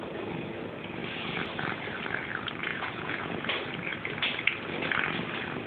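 A cat eating pieces of beef off a table: faint, irregular chewing and smacking.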